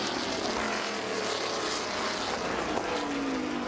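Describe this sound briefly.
Lola T70 Mk3B race cars' 5-litre Chevrolet V8 engines running hard as the cars pass at racing speed.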